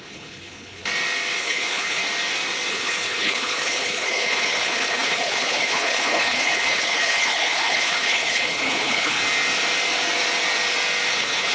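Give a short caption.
Pressure washer running, its high-pressure jet spraying water over a Suzuki Swift cylinder head to clean it: a steady loud hiss with a machine hum and high whine.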